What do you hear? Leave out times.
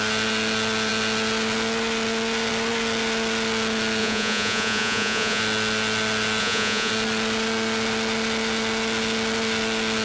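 Model airplane's motor and propeller heard from a camera on board, running at a steady high throttle.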